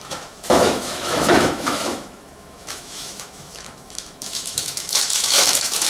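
Foil trading card pack being torn open and its wrapper crinkled by hand, in two spells of crackling noise.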